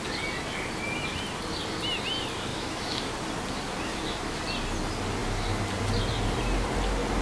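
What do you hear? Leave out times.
Birds chirping and singing over quiet outdoor ambience.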